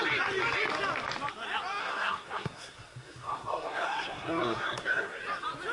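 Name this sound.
voices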